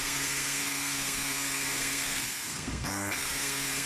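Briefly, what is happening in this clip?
A CNC plasma cutting machine's engraving head marks a steel sheet with a steady, loud hiss and a low machine hum.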